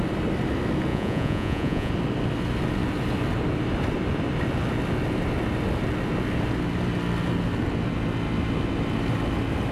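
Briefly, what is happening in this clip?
Ducati V4 motorcycle engine running at a steady cruising speed, heard over dense wind and road noise.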